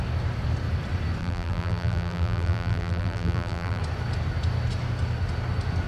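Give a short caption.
Diesel locomotive engine idling with a steady low rumble.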